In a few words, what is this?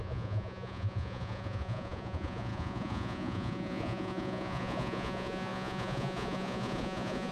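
race car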